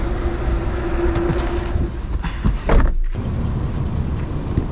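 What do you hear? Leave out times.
Steady low rumble of a car engine idling.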